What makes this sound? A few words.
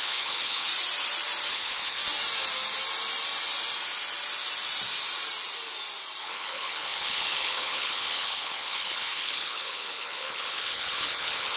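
chainsaw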